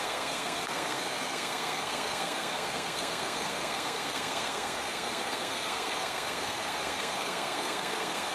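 Steady, even hiss of rain falling, with one faint tick about half a second in.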